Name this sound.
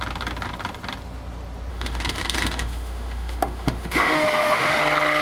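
stick blender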